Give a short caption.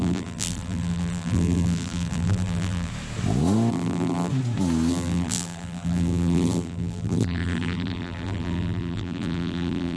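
Off-road 4x4 engines revving hard while climbing steep mud slopes: the revs rise and fall over and over as the throttle is blipped and released.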